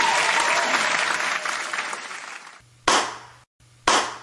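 Crowd applause fading out over about two and a half seconds. After a short silence, two single loud claps come about a second apart: one person slow-clapping.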